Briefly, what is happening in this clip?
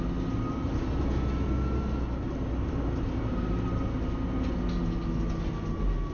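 MAN Lion's City hybrid city bus (Euro 6) running.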